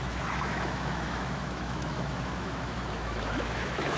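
Small boat engine running steadily, with water and wind noise; the engine stops near the end.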